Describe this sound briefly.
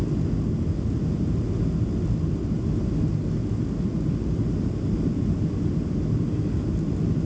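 Steady low cabin rumble of a Boeing 737 Next Generation jet airliner in flight, engine and airflow noise heard from a window seat inside the cabin, as the aircraft descends toward landing.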